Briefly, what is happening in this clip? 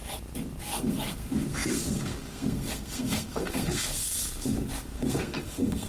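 Graphite lead-holder pencil sketching on paper.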